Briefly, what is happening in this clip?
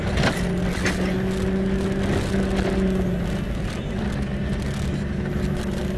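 Engine of a 4x4 running at low revs, heard from inside the cab while driving a rough dirt track, its note stepping up and down. Sharp knocks and rattles come through as the vehicle goes over bumps.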